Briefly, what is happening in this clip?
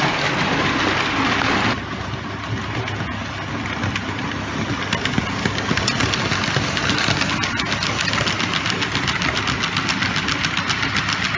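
Märklin H0 model freight train rolling along metal M-track: a steady, rapid run of fine clicks and rattle from the wagon wheels on the rails.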